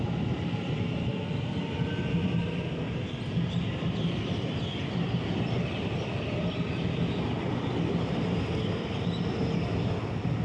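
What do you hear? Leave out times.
Taiwan Railway EMU900 electric multiple unit pulling out of the station.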